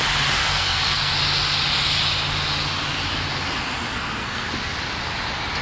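A car going by on a wet street: steady tyre hiss with a low engine hum that drops away about halfway through.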